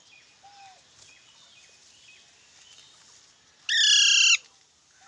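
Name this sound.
parakeet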